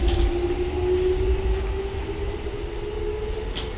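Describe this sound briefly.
A Kintetsu electric train pulling out and accelerating away, its traction motors whining in several tones that rise slowly in pitch as the sound fades, over a steady low rumble.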